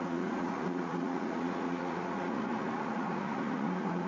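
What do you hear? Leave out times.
Steady road traffic noise: cars passing on a busy street, with a continuous engine hum.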